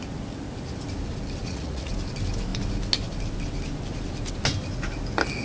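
Small irregular clicks and rustles of hands working at a fly-tying vise, wrapping thread to tie in an articulation loop, over a low steady room hum. The sharpest clicks come in the second half.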